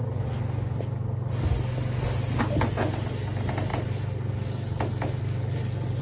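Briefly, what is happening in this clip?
Steady low mechanical hum.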